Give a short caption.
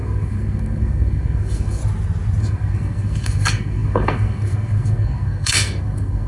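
Hands handling slime and small plastic containers: scattered sharp clicks and knocks.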